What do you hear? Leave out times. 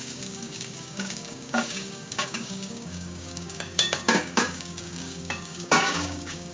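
Moringa flowers and ground coconut sizzling in a hot iron kadai while a wooden spatula scrapes the mixture off a steel plate into the pan and stirs it. There are several sharp knocks of the spatula against the plate and pan.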